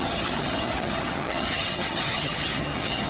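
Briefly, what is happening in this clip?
A Class 43 HST train pulling away on a curve: a steady rumble of wheels and rails.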